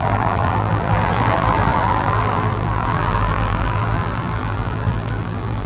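A car passing on the street. Its tyre and engine noise swells to a peak about one and a half seconds in, then fades away over a low steady rumble.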